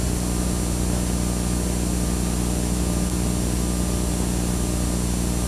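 Steady low electrical hum with faint hiss from a blank stretch of videotape after the recording has ended, with one faint tick about three seconds in.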